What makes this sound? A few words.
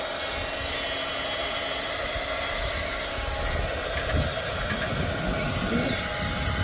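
heat gun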